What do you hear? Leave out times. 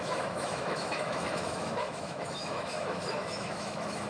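Komatsu crawler excavator travelling on its steel tracks: a steady clanking, rattling of the track links with the diesel engine running underneath.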